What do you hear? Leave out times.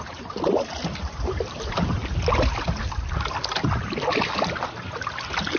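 Kayak paddle dipping and splashing in calm water.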